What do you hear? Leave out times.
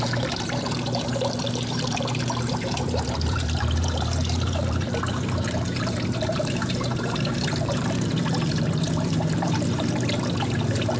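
Water trickling steadily into the turtle tank, with a faint low hum underneath.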